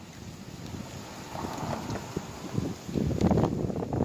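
Wind buffeting a phone's microphone, an uneven low rumble that grows stronger about three seconds in.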